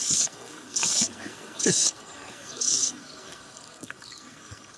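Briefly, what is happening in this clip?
A hooked grayling being landed from a boat on a fly rod.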